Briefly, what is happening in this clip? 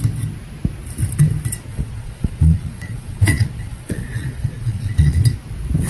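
Light, scattered clicks and taps of a plastic carburetor float and its small metal spring and pin being fitted by hand into a metal float bowl, as the float is seated in place.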